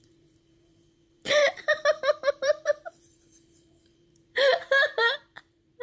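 A woman laughing in two bursts of quick, high-pitched giggles, the first about one and a half seconds in and the second a few seconds later.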